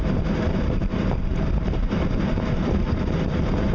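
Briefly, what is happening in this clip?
A shaft-drive boat motor running steadily under way at speed, with wind buffeting the microphone.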